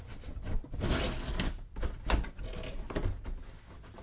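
Cardboard socket-set box being handled and opened, with irregular rustling, scrapes and light knocks.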